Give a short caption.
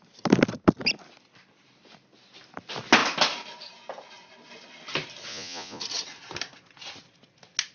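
Paper Burger King sandwich wrapper crinkling and tearing as it is handled and opened by hand, in irregular bursts with a few sharp clicks and quiet gaps between.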